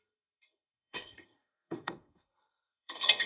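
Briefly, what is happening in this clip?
A handful of separate metallic clinks and clanks from a wrench working on the metal air-cleaner base plate of a Kawasaki V-twin and from the plate being lifted off its studs.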